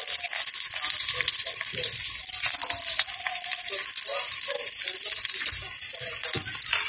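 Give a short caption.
Chopped garlic sizzling and crackling in hot oil in a metal pan.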